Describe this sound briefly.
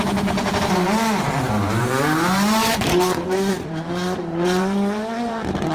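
Subaru WRX STI rally car's turbocharged flat-four engine being revved hard as the car is flung around cones.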